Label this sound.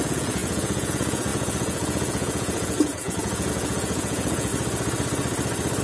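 scooter engine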